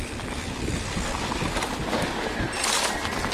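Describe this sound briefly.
Mountain bike riding over rough trail.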